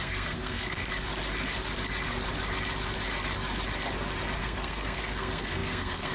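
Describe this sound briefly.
A distant engine humming steadily at one pitch over a soft background hiss.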